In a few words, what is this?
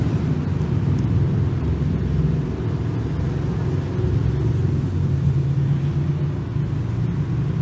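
motor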